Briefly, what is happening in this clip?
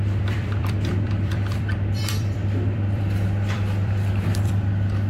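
Steady low hum inside a 1988 KONE cargo elevator car, with scattered clicks and clunks from the car doors and buttons.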